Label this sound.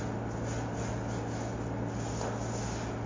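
broom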